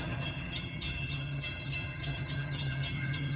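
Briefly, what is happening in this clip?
Grade-crossing warning bell ringing rapidly and evenly over the low, steady rumble of an approaching Metra diesel train, which grows a little louder.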